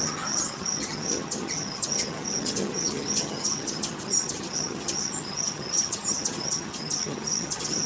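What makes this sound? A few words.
insect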